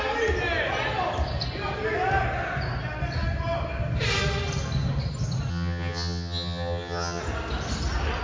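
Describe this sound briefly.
Basketball game in a gym: the ball bouncing on the hardwood court amid the shouts and talk of players and spectators, all echoing in the hall.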